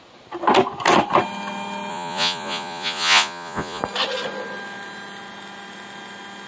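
Cassette deck key on a Jensen CD-725 stereo being pressed: a quick cluster of sharp mechanical clicks and clunks about a second in. A faint steady hum follows, with a few light handling clicks.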